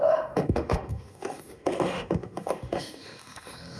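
Plastic toy animal figurines knocking and clattering on a wooden table in a mock fight: a quick run of sharp knocks, thickest in the first three seconds. A child's mouth-made animal growl comes near the start.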